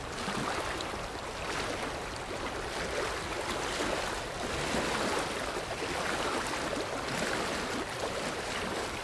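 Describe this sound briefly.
Shallow river rushing and splashing over a rocky riffle: a steady, unbroken water noise with a slight swell and ebb.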